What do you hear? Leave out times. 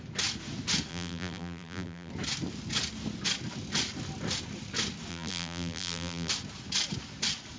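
Military drill team marching with rifles.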